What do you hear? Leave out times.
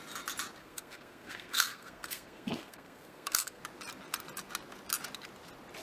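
Small gold-coloured metal parts of a Buddhist altar lantern clinking and scraping as they are handled and fitted together.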